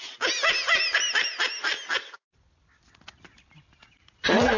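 A burst of laughter, a fast run of ha-ha pulses lasting about two seconds, then a pause. Near the end a loud new sound starts.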